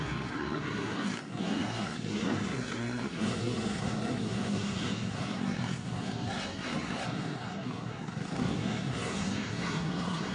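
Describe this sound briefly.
Pit bike engines revving hard and changing pitch again and again with the throttle as the motorcycles ride past.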